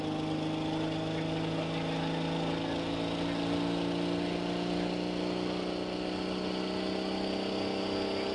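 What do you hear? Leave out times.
Pro stock diesel pulling truck at full throttle through a pull.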